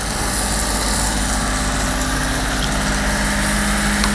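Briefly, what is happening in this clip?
A sailboat's inboard diesel engine running steadily under motor, with water rushing along the hull and wind on the microphone.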